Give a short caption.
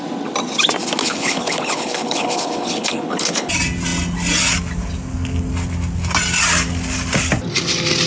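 Metal pizza peel clicking and scraping against the oven's stone floor as it is slid under the pizza to turn it, with a few sharp clicks standing out.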